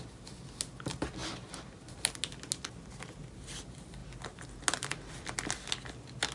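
Photocards being slid into and out of plastic binder sleeve pockets: quiet crinkling and rustling of the plastic, with scattered small clicks and ticks.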